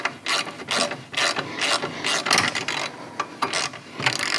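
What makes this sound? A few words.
ratchet wrench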